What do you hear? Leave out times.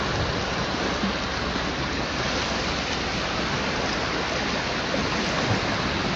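Small waves washing against a rocky shore, heard as a steady rush with wind on the microphone.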